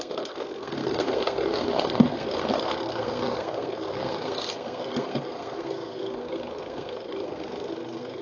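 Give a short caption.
Two Beyblade Burst spinning tops, Z Achilles and Winning Valkyrie, whirring steadily as they spin in a plastic stadium.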